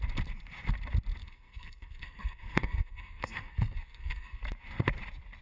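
Irregular footfalls and thumps of a body running, landing and rolling, heard through a body-worn camera's microphone with wind noise and clothing rubbing against it.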